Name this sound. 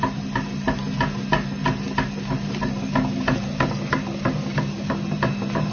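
machine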